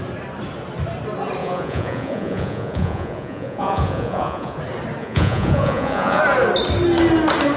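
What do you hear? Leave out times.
Volleyballs being struck and bouncing on a hardwood gym floor, with players shouting and chattering in the echoing hall.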